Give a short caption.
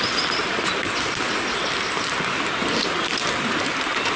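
Outdoor ambience.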